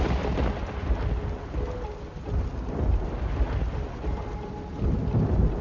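Thunderstorm: steady heavy rain with rolling thunder, loudest at the start and swelling again near the end.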